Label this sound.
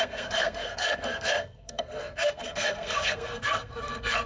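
hand file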